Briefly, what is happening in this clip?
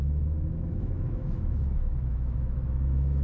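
Car driving, with a steady low engine and road rumble.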